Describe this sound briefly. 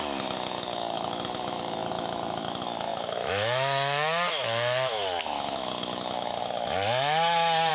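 Two-stroke chainsaw cutting through the limbs of a felled tree, the engine revving up to full speed and dropping back toward idle again and again.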